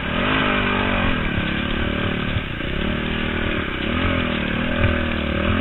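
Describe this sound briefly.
Dirt bike engine revving up and down continually as the rider works the throttle over rough trail.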